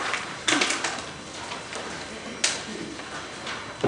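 Hushed room tone from a seated audience: low, steady background noise with a few scattered small clicks and rustles, about three of them.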